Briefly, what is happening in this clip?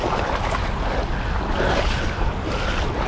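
Wind buffeting the microphone with a steady rumble, over the sound of moving water.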